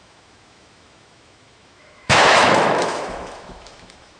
Seigy, France - Hunters and dogs
Wind Underwood in Seigy France, Approaching hunters and dogs barking
by F Fayard - PostProdChahut
Fostex FR2, MS Neuman KM 140-KM120